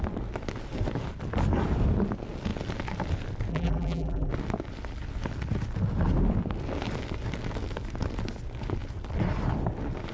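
Crumbled blocks of dyed gym chalk coated in holi powder being squeezed, scooped and crushed by hand: a dense gritty crunching and crackling of powder and small chunks, swelling louder a few times as handfuls are squeezed.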